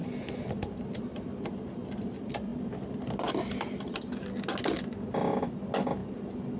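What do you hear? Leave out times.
Lock pick and tension wrench working the pins of a Yardeni 6-pin Euro profile pin-tumbler cylinder.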